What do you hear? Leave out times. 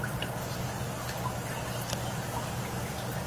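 Aquarium water trickling and dripping steadily, with small scattered drip sounds, over a constant low hum.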